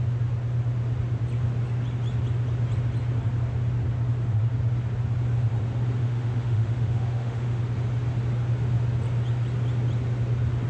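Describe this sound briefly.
Steady low rumbling outdoor background noise.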